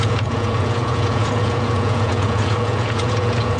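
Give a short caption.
Tractor engine running under steady load and driving a 96-inch Taylor-Way rototiller, its gearbox and tines churning through soil. The sound is one continuous mechanical drone with a deep hum and a constant higher tone.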